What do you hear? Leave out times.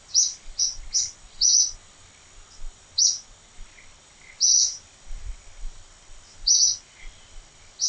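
A small bird chirping again and again.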